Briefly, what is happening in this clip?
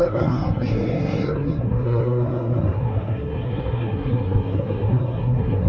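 Steady road and engine rumble inside a car cruising on a freeway.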